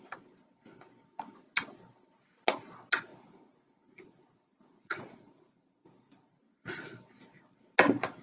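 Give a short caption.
Hands tapping, slapping and brushing against each other and the body during sign language: irregular sharp taps and short rustles, a few of them loud.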